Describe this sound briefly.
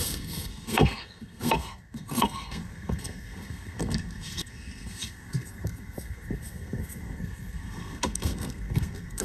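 Food being prepared on a wooden cutting board: about half a dozen sharp, separate knocks.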